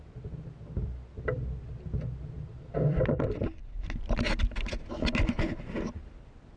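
Handling noise from the camera on the boat deck being grabbed and turned: a cluster of knocks, bumps and rubbing, loudest from about two and a half to six seconds in, after a low rumble with a few faint clicks.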